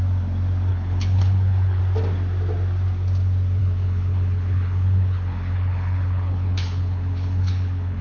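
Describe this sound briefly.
2016 Dodge Charger SXT's 3.6-litre V6 running through a Flowmaster Super 44 muffler with the rear resonators deleted, idling steadily with a deep tone.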